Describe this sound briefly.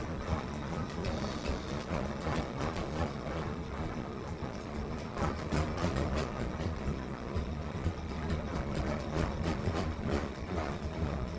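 Steady mechanical din of running workshop machinery: a constant low rumble with dense, irregular metallic clattering.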